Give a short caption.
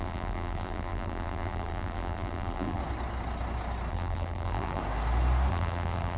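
Cummins diesel engine of a 2000 International 2574 dump truck running steadily while its hydraulic hoist raises the dump bed.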